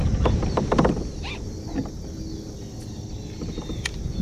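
Shimano baitcasting reel cast and reeled in close by: a cluster of sharp clicks and knocks in the first second and a half, then the low rumble of the handle being cranked as the underspin lure is retrieved.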